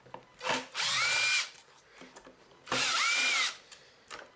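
Cordless impact driver backing out screws: a brief blip, then two runs of under a second each, its motor whining up, holding and winding back down.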